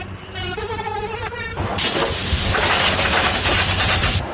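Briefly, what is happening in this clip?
Dremel rotary tool with a router attachment cutting a hole through the car's hood.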